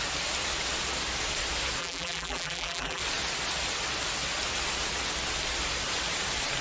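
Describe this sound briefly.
Heavy rain falling in a steady, even hiss, with no thunder or separate drops standing out.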